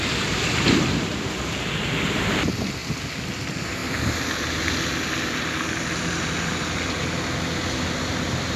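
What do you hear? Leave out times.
Steady low machinery hum under wind buffeting the microphone, with a few louder gusts.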